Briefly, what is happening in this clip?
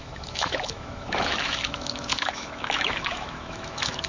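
Oars of an inflatable dinghy being rowed through calm water.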